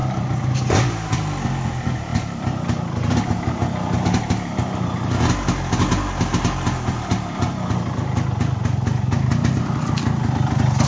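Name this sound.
motorcycle engine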